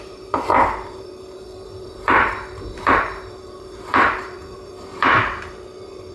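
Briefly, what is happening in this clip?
Chef's knife slicing garlic cloves on a bamboo cutting board.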